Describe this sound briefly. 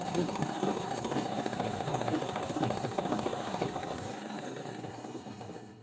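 Sewing machine running at speed, stitching a seam line through the fabric with a fast, steady clatter.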